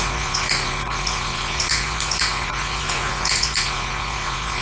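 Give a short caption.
Computer mouse clicking, about ten faint, sharp clicks spaced irregularly, over a steady low electrical hum.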